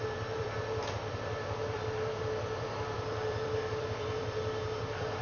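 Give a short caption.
SRT CDA5B1 diesel-electric locomotive idling at a standstill: a steady engine hum over a low, even throb.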